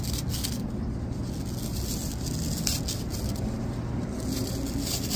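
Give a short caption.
Fluffy fur being pulled and torn off a small plush toy by hand.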